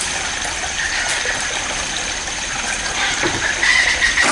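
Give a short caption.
Small forest stream running steadily over stones.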